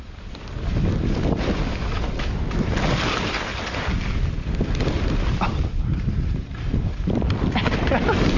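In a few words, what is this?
skiing wind noise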